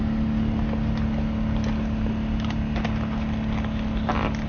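A steady low hum in the background, with light clicks and rustles of cardboard and packed parts as a hand rummages in an opened box. A few sharper clicks come about four seconds in.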